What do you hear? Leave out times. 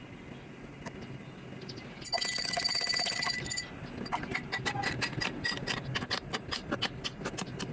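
Ice cubes clinking.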